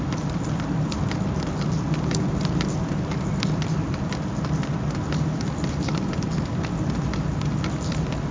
Tallinn Uus
melting dirty snow everywhere